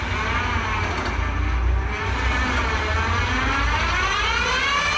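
Electric drive motor of a Zonzini Domino tracked stair climber whining as it drives its tracks under a 160 kg load. The whine dips slightly, then rises in pitch and grows louder, and stops suddenly at the end.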